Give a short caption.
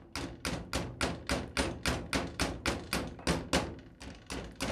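Electric drill running in two long bursts, with a quieter steady hum between them.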